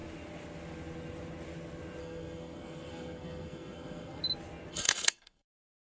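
Steady background hum, then a camera's short high focus-confirm beep about four and a half seconds in, followed half a second later by the shutter click.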